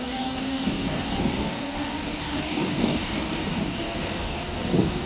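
Regional train hauled by an E.464 electric locomotive moving slowly along the station track. Wheels rumble on the rails under a faint electric whine that rises a little in pitch at first, and two louder clunks come about three and five seconds in.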